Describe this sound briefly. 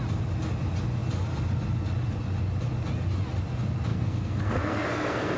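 Monster truck engines running with a heavy low rumble.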